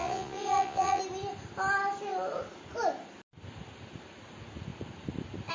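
A young child singing a few held, steady notes for about three seconds. After a short break come quieter small knocks and handling noises.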